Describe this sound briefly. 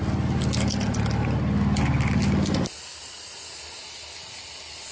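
Aerosol spray-paint can hissing in long continuous sprays as yellow paint goes onto a cement flower pot. The spray grows louder.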